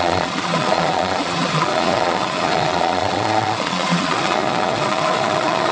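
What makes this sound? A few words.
outboard motor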